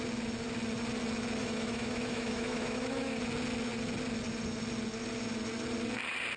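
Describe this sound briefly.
Tricopter's electric motors and propellers droning steadily with a constant hum, heard from the craft's onboard camera along with rushing air noise.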